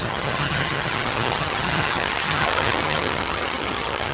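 Shallow stream rushing over rocks and fallen branches in a steady, even rush, with irregular low rumbles of wind on the microphone.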